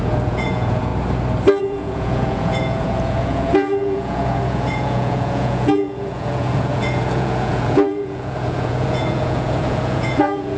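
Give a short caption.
NYC Subway diesel work locomotive rolling slowly past and towing new Kawasaki R211A subway cars.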